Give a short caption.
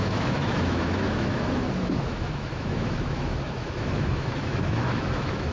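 Toyota Hilux 4x4's diesel engine running under load as it works through mud and water.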